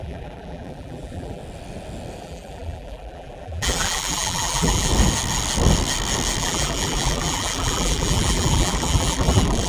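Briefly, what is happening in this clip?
Surf washing in the shallows with water splashing as a shark is pushed back out.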